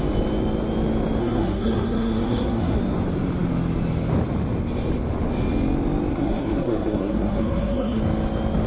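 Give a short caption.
Kawasaki KFX 700 V-Force quad's V-twin engine under way on the road, its revs climbing and levelling off several times as it accelerates. Wind rushes over the helmet microphone underneath.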